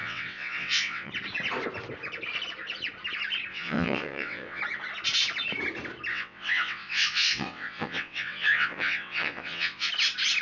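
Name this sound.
cockatiel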